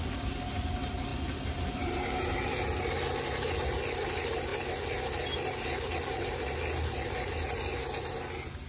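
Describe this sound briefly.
Electric mixer-grinder blending a drink in its jar, its motor whirring steadily.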